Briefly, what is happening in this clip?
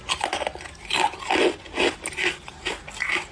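Carbonated ice, frozen white and brittle, crunched between the teeth: a run of sharp, irregular crunches and cracks, bunched in quick clusters as each bite is chewed.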